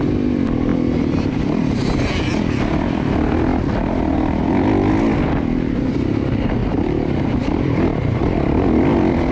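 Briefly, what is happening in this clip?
Yamaha dirt bike engine being ridden hard on a motocross track, its pitch repeatedly rising and falling as the throttle is opened and shut through corners and jumps.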